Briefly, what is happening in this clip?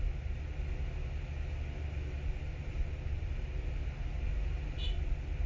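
Steady low rumble under a faint hiss.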